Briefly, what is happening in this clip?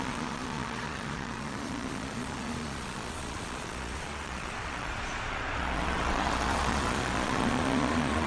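Diesel engine of an Iveco garbage truck running as it approaches and drives by, with air-brake hiss.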